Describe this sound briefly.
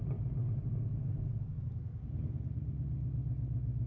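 Vortech-supercharged 5.0 L V8 of a 2019 Mustang GT with long-tube headers and a free-flowing exhaust.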